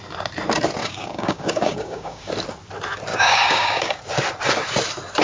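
Cardboard packaging being handled as a drill box is opened and its cardboard insert tray slid out: small scrapes and clicks, with a longer rustle about three seconds in.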